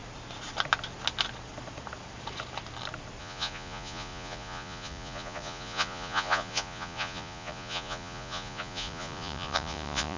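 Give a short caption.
Folded origami paper crackling and clicking in the hands as a paper sea turtle is pressed and shaped: irregular crisp ticks scattered throughout.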